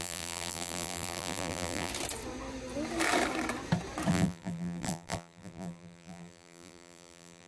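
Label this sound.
coffee grinder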